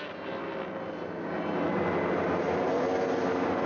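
Steady trackside drone of engine and ambient noise with no clear single event, growing louder over the first couple of seconds.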